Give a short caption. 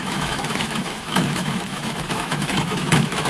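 Steady rain falling, with a constant hiss of many fine drop ticks and a steady low rumble beneath it.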